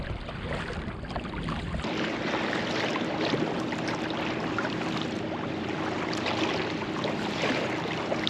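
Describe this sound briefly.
Kayak paddles dipping and splashing in calm sea water, with wind rumbling on the microphone.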